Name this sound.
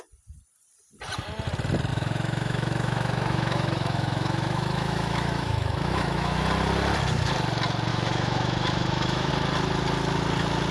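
motorcycle engine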